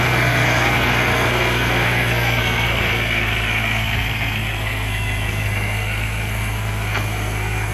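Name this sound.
truck engine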